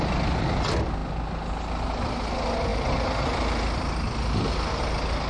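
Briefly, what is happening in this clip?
BMW X3 F25 2.0d four-cylinder turbodiesel idling steadily.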